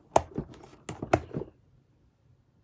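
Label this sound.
push button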